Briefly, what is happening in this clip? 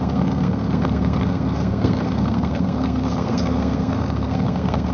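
High-speed passenger boat's engines running steadily as it passes across the water.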